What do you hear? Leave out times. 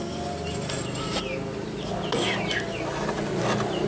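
Chickens clucking, with small birds chirping and a few sharp knocks.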